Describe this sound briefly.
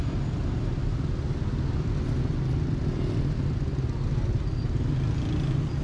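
Steady low rumble of motor vehicle traffic on a busy road.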